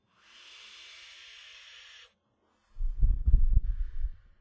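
A long draw on a box-mod e-cigarette: air pulled through the atomizer and its coil hisses steadily for about two seconds. Then a forceful exhale of vapour blows onto the microphone as a loud low rumble for about a second and a half, stopping suddenly.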